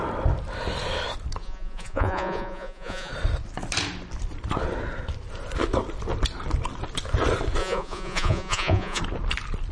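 Close-miked chewing and lip-smacking on stewed head meat, with irregular wet clicks and smacks.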